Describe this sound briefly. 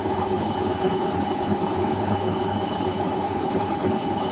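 Beko front-loading washing machine running through a cotton programme, a steady motor hum with a faint high whine over it and no breaks or changes.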